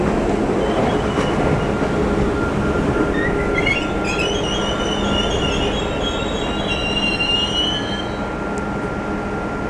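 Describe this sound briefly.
MBTA Red Line subway train running into a platform: a steady rumble of wheels on rail with scattered clicks as the cars pass.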